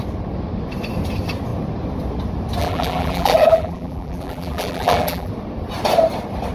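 Steady low rumble of a high-rise construction site, with several short bursts of mechanical noise from window-framing work. The loudest burst comes about three and a half seconds in.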